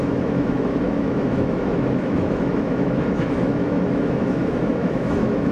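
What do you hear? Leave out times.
Inside an R160 New York City subway car running at steady speed through a tunnel: a continuous rumble of the train with a steady hum.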